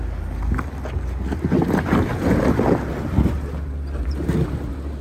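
Jeep driving on a dirt off-road trail: a low, steady engine hum under wind buffeting the microphone, with a louder, rougher burst of noise lasting a second or two in the middle.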